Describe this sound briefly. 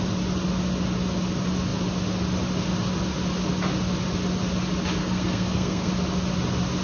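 Steady machine hum with a constant low tone, unbroken throughout, with a couple of faint clicks.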